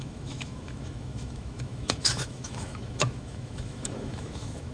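Light clicks and clinks of small metal parts being handled and pushed into an aluminium motorcycle engine crankcase, a few scattered taps with the sharpest ones about two seconds and three seconds in.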